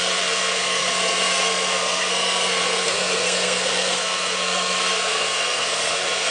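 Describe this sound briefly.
Minuteman explosion-proof industrial vacuum with a sealed, non-sparking motor running steadily at full suction while picking up flour. It has a constant hum with a thin high whine over a dense rush of air.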